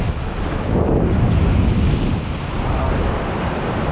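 Sea surf churning and washing, with wind buffeting the microphone as a heavy low rumble. The wash swells louder and hissier from about one and a half seconds in.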